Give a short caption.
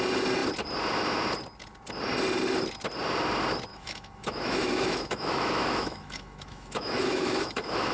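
Metal lathe cutting an 11 TPI thread with a high-speed-steel tool.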